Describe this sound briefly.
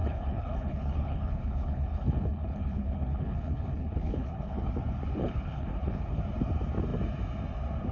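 The ferry Ulysses's engines and shipboard machinery running as the ship pulls away from its berth: a steady low drone with several steady hum tones over it. Wind gusts buffet the microphone throughout.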